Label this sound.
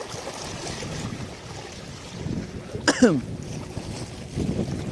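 wind and waves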